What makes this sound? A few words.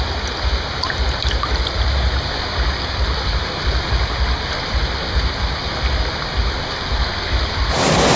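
river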